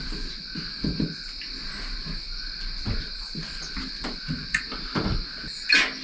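Steady, high-pitched chorus of insects outside, with scattered soft clicks and rustles from gear being handled close by.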